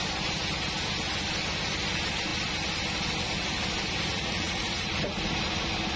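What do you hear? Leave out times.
Large sawmill band saw running steadily, its blade ripping a board off a teak log on the carriage.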